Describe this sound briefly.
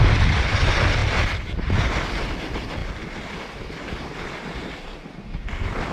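Skis scraping and carving over firm, bumpy snow on a steep run.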